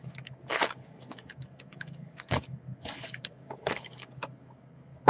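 Trading card packs being handled on a table: scattered light taps and clicks with a few short rustles of the pack wrappers, and one louder knock near the end.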